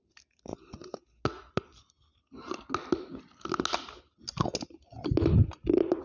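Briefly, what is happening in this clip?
Close-miked chewing of hard, brittle grey pieces, with a lapel microphone held right at the lips.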